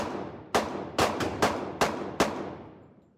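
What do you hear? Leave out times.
Semi-automatic pistol fired in strings at an indoor range, each shot a sharp crack with a short echoing tail.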